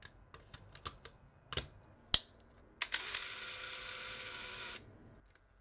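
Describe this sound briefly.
Pentax 645N medium-format film camera being handled while its 120 film insert is loaded.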